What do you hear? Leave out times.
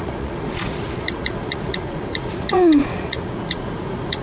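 Smartphone keypad tones.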